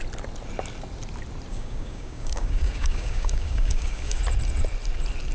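Wind buffeting the microphone as a steady low rumble, with a few light clicks from the spinning rod and reel being handled.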